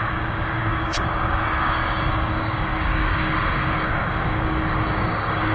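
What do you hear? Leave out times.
Boeing 767-200ER's twin jet engines running steadily at low thrust as the airliner rolls slowly along the runway.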